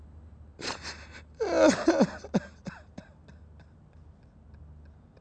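A man weeping: a sharp catch of breath about half a second in, then a loud breathy cry that wavers and falls in pitch, followed by a few short sniffs.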